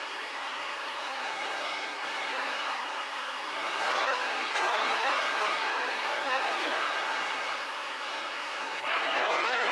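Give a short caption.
CB radio receiver static: a low hiss.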